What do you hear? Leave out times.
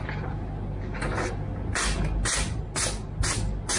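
A sharpened kitchen chef's knife slicing down through a sheet of magazine paper, a paper-slicing test of the edge.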